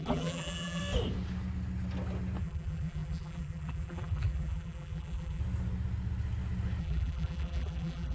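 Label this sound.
hydraulic pump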